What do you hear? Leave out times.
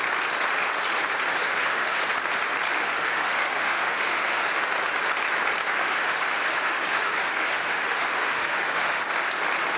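A large audience applauding steadily and without pause, a standing ovation.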